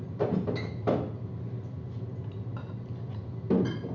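Dishes and cutlery clinking at a table: a few sharp clinks in the first second or so, one with a short ring, then another near the end, over a steady low room hum.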